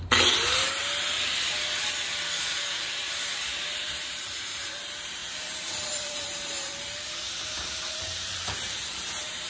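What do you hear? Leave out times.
Angle grinder with a 40-grit flap disc grinding down welds on a metal hitch.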